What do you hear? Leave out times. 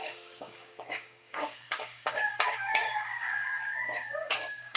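Metal ladle clinking and scraping against a wok as sliced garlic, onion and tomato are stirred in hot oil, with a light sizzle underneath.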